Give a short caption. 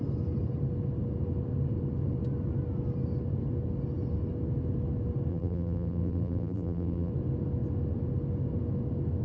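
Steady cabin roar of a Boeing 737-700 airliner on its landing approach, heard from a window seat over the wing: engine and airflow noise, with a steady tone held over it.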